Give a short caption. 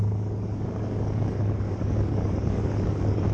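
Kawasaki Z650 motorcycle engine running under way, heard from a camera mounted on the bike. The engine note shifts several times.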